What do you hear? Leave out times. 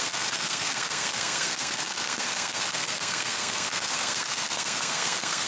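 Steady rain falling.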